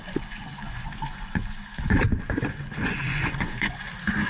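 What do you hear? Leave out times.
Underwater bubbling from a diver's breathing, heard from the diver's own camera.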